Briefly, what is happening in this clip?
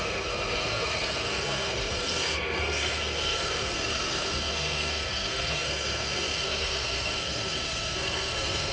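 Gas torch burning with a steady hiss as its flame is held into a two-stroke motorized bike's expansion-chamber exhaust to burn off carbon buildup.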